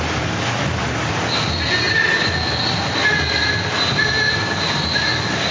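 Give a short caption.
Samba street band playing.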